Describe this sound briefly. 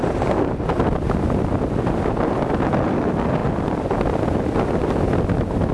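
Wind rushing and buffeting over the microphone of a camera on a moving electric scooter.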